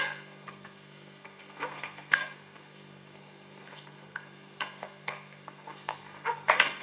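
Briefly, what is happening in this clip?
Scattered light plastic clicks and taps as the Tarantula X6 quadcopter's arm and the replacement motor's tiny connector are handled and plugged in.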